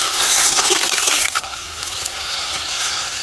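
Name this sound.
toy car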